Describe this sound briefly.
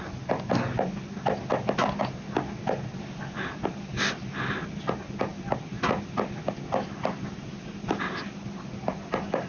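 Stylus tip tapping on a tablet's glass screen: sharp, irregular clicks.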